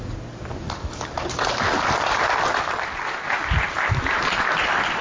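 Audience applauding, a light spread of clapping that swells about two seconds in and then tapers off. Two short low thumps come near the end.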